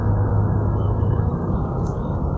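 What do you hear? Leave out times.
Steady low rumbling outdoor background noise, with a few faint high chirps over it.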